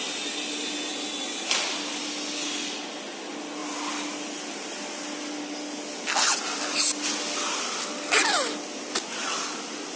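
Steady workshop machine hum and hiss, with several short crackling bursts of clear plastic film and the PVC shutter being handled, the loudest cluster about six to nine seconds in.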